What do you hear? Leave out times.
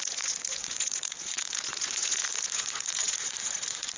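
Footsteps crunching through snow, an irregular run of sharp crackles and small crunches with no steady rhythm.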